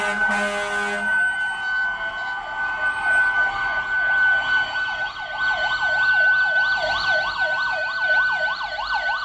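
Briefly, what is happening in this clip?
Several fire service vehicle sirens sounding together.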